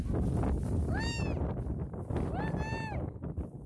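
A young child's voice giving two high-pitched squeals, each rising and falling in pitch, the second longer, about a second and a half apart, over steady low rumbling noise.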